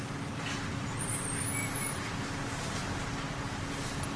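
Steady low hum with an even hiss and a constant faint tone, and no distinct event.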